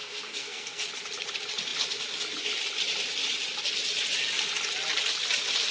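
Steady high-pitched outdoor hiss with many faint ticks and rustles, swelling slightly after the middle.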